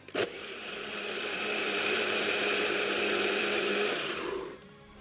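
NutriBullet blender running, blending a thin batter of oats, protein powder, water and egg whites. It starts with a click about half a second in, whirs steadily for about four seconds, and stops near the end.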